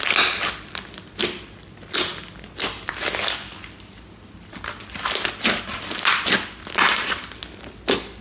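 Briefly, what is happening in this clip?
Hands squeezing, stretching and kneading thick pink slime dotted with foam beads, giving runs of irregular clicking and popping.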